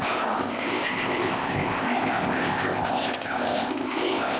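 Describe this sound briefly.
Muscle car engines revving hard while tyres spin and squeal in burnouts and donuts.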